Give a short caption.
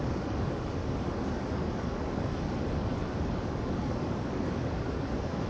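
Steady, unbroken rush of whitewater rapids, water pouring over rock ledges, heavy in the low end.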